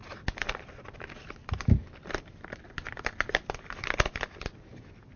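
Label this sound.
plastic bag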